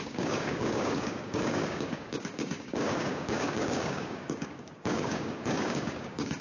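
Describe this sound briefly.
A 100-shot, 1.2-inch consumer fireworks compound cake firing in rapid succession.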